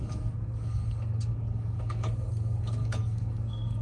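A few light metallic clicks and taps from hand tools and parts at a car's wheel hub, as the wire-wheel adapter is worked on. They come irregularly, roughly one a second, over a steady low hum.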